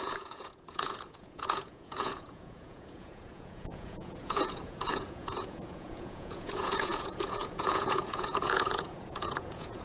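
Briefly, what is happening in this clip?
Sped-up audio from a black stork's nest camera: a rapid, irregular run of clicks and rattles as the stork shifts sticks in the nest, over a steady high hiss.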